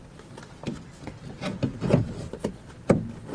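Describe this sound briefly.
Knocks, clunks and rubbing of a clutch master cylinder being worked by hand into its mounting behind the dashboard, several sharp knocks.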